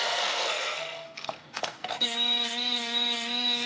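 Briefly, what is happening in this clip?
Milwaukee FUEL brushless cordless band saw running as it cuts self-tapping screws shorter.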